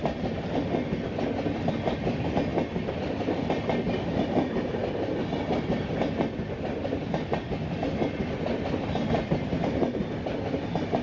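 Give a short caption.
Indian Railways LHB passenger coaches passing at speed, wheels clattering over the rail joints.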